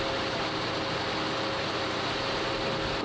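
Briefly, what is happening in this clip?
Diesel engine of a military wheel loader with forklift attachment running steadily at work.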